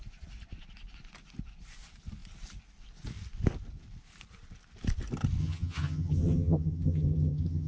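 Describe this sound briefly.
Weimaraner puppies panting.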